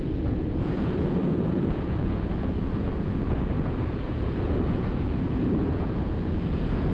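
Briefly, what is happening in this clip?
Wind buffeting the microphone over the steady rumble of a moving vehicle.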